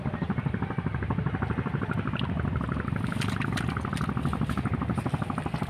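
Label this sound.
engine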